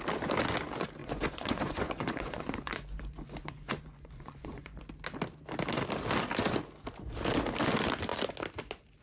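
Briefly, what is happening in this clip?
Plastic snack bag crinkling in repeated bursts as it is handled and torn open.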